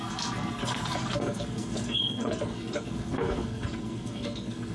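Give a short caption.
Hot cooking water pouring out of a pot into a plastic colander and splashing down into a kitchen sink as boiled potatoes are drained. Scattered small clinks of the pot against the colander run through it.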